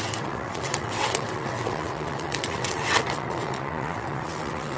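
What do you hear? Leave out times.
A small knife cutting along the midribs and stems of ti leaves.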